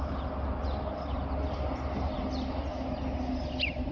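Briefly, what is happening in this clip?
Rural outdoor ambience: domestic chickens and short, scattered bird chirps over a steady low rumble.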